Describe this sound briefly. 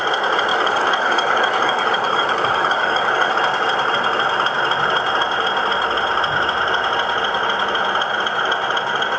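LokSound XL v4.0 DCC sound decoder in an O gauge class 20 diesel model, playing the English Electric diesel engine running steadily through the loco's small speaker.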